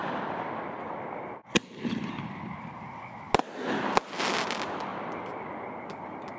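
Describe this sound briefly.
Triple Threat aerial firework shells going off in a steady string.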